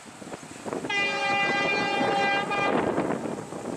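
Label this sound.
train horn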